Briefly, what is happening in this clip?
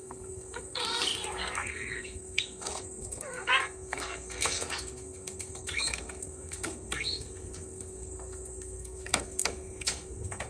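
Budgerigar chattering in short chirps and warbles, with sharp clicks in between.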